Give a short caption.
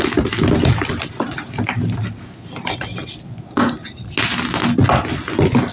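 Blocks of dyed gym chalk crushed and crumbled in the hands, giving irregular dry crunches and crumbling that come in quick clusters with short gaps between them.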